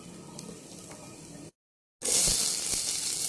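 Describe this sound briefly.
Chopped garlic and sliced red onion sizzling in hot oil in a stainless steel pan.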